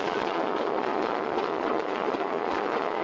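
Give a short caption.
Wooden roller coaster train running on its track, heard from on board: a steady rumble with irregular clicking and rattling.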